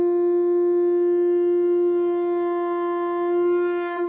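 A conch shell (shankha) blown in one long, steady, loud note that is held throughout and swells slightly near the end.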